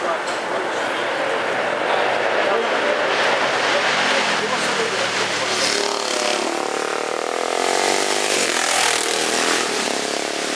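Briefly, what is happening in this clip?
Classic racing motorcycles passing one after another, with engine noise from the circuit in between. Each pass swells up loudly and fades away.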